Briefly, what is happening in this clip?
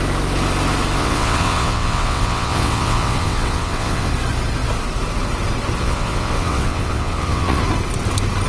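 Motorcycle engine running at low speed, its note rising and falling a few times as the bike rolls slowly along.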